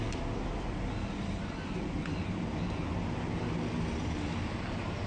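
Steady low rumble of traffic, with two light clicks about half a second and two seconds in.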